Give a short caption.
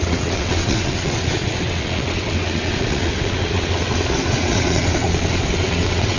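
Freight train of flatcars loaded with waste containers rolling past close by: steel wheels running on the rails, a loud, steady rolling noise without let-up.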